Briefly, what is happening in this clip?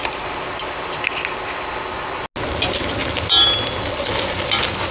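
Marinated pork belly, fish and fried tofu sizzling in a metal pot on the stove, searing so the meat firms up before braising. Chopsticks stirring the pieces click and tap against the pot again and again.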